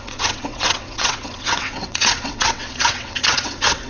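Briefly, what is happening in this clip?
Chef's knife chopping on a wooden cutting board.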